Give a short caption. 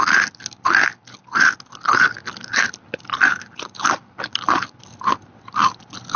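Close-miked chewing of crispy fried vegetable crackers.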